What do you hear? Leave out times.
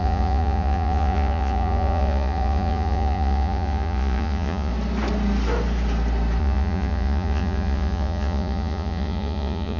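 Hitachi EX120 excavator's diesel engine running steadily under work, with a steady high whine over it. A handful of sharp knocks, about six, come as the long arm and bucket dig.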